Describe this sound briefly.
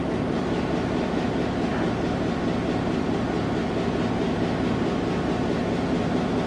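Diesel locomotive running, a loud steady rumble and hum with a few held tones.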